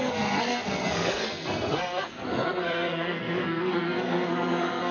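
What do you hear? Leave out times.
Formula 250 racing hydroplanes' two-stroke outboard engines running at high revs. Several engine notes at different pitches overlap, sliding in pitch as the boats pass.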